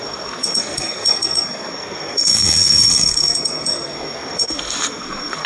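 Insects in the streamside woods keep up a steady high-pitched drone, with a few sharp ringing clicks early on and again near the end. About two and a half seconds in, a louder, noisy stretch lasting about a second rises over it.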